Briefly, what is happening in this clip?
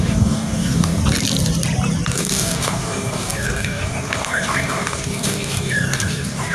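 Birds calling and chirping.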